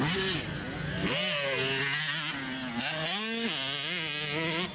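Two-stroke dirt bike engine revving up and down with the throttle as the bike passes, its pitch rising sharply about one and a half seconds in and again about three seconds in, then dropping off near the end.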